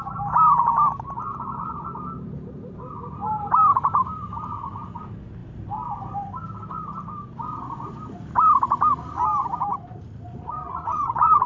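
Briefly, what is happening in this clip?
Zebra doves (perkutut) cooing, several calls overlapping and answering one another. Their quick, trilling coo phrases go on without a break.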